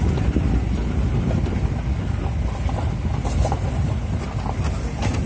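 Open-top safari jeep driving over a gravel forest track: steady low rumble of the vehicle, with scattered rattles and knocks from the body over the bumps around the middle.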